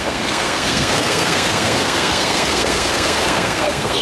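Shallow sea surf washing in around the legs, a steady rush that swells about a second in and eases near the end.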